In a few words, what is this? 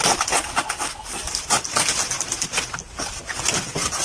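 banana leaf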